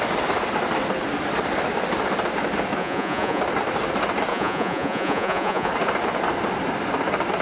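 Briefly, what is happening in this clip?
Passenger coaches of a diesel-hauled train running past at speed close by: a loud, steady rumble of steel wheels on rail with clickety-clack over the rail joints.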